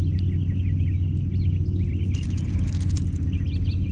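Small birds chirping over a steady low hum. There is a short burst of rustling a little past halfway.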